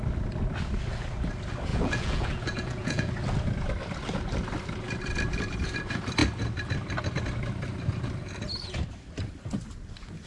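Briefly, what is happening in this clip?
Boat engine running steadily with wind buffeting the microphone.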